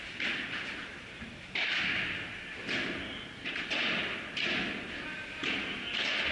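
Padel rally: a ball struck back and forth with solid padel rackets and bouncing off the court, about seven sharp hits spaced roughly a second apart. Each hit echoes in the large indoor hall.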